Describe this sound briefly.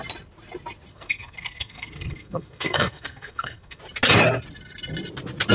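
Lug nuts being turned off a steel wheel with a long four-way star lug wrench: scattered metal clinks and taps of the wrench and nuts.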